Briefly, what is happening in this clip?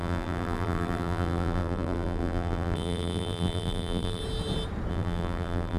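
Riding a TVS Raider 125 single-cylinder motorcycle in traffic: steady wind rush and engine running.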